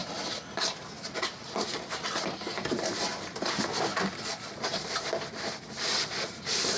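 A cardboard box being handled: scattered light taps and rustles of cardboard and plastic packaging, then a longer sliding scrape near the end as the inner tray is slid out of its cardboard sleeve.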